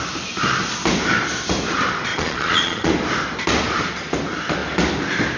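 Boxing gloves punching hanging heavy bags in a fast, uneven series of thuds.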